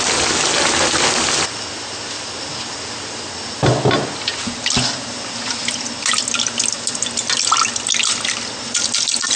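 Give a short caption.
Red wine and onions simmering in a stainless stockpot.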